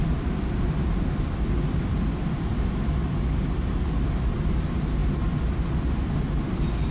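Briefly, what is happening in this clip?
Steady low rumble and rush of a Sounder commuter train running at speed, heard from inside a Bombardier bilevel cab car, as it passes close alongside a freight train on the next track.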